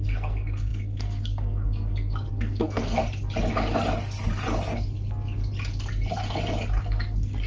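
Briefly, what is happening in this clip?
Water sloshing and splashing in a bowl as hands wash and squeeze pieces of raw kingfish.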